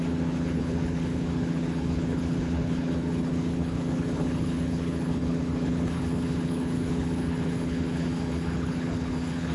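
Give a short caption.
Wakeboard tow boat's engine running at a steady, unchanging speed, heard from on board the boat.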